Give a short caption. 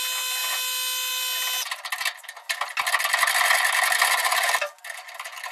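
A power tool motor runs with a steady high whine on the truck's rear suspension hardware.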